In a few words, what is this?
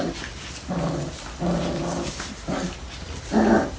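puppy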